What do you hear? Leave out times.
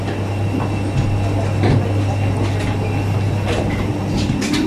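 Steady low mechanical hum inside an enclosed airport jet bridge. Scattered knocks and clicks from passengers walking off the plane through the bridge.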